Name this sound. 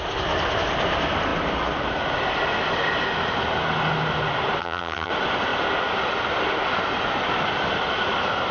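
steam locomotive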